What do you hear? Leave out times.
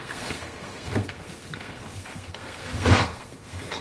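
A heavy cardboard box being pushed and slid into the rear cargo area of a C6 Corvette Z06: cardboard scraping and rubbing with irregular bumps and knocks.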